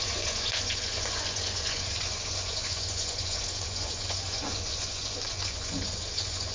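Spices sizzling in hot oil in a kadai, with ground cumin freshly added over turmeric, ginger paste and green chillies, under a low steady hum. A single sharp click sounds about half a second in.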